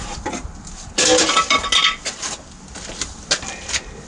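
Metal parts and tools clinking as they are handled during timing-chain work on an engine: a loud burst of ringing clinks about a second in, then a few single clicks and taps.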